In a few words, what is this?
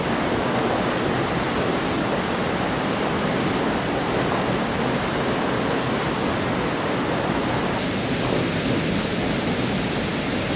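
waterfall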